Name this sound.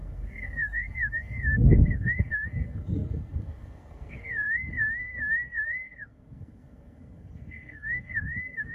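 whistling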